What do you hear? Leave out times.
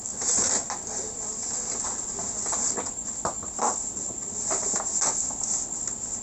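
Brown paper shopping bag rustling faintly as a toddler handles it by its string handles, with a few short crinkles and light taps.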